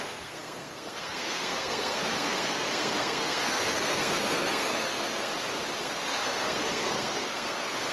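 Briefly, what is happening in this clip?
Sea waves breaking on a sandy beach.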